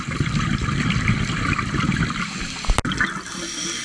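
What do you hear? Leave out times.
Muffled underwater gurgling and rumbling of a scuba diver's exhaled bubbles, heard through the camera housing.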